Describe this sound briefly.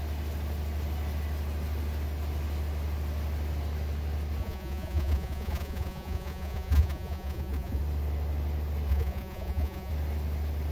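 Large vertical band sawmill running with a deep, steady hum while its blade spins between cuts.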